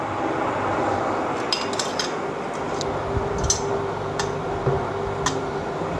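Metal tongs and dishes clinking a few times against a cast-iron pot and plate, over a steady hiss and low hum.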